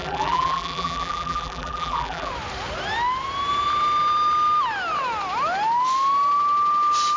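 Fire engine siren wailing in repeated cycles: each one rises quickly to a high note, holds it for about two seconds, then drops, three times over. A second siren overlaps out of step, over a steady low rumble.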